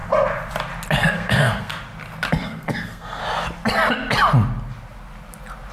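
A man coughing over and over in short, loud bursts and clearing his throat, a fit lasting about four seconds.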